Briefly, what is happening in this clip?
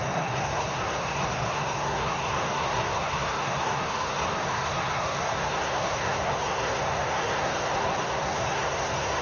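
Airbus A320's CFM56 turbofan engines running at taxi power as the airliner rolls slowly along the ground. It is a steady jet whine over a low rumble.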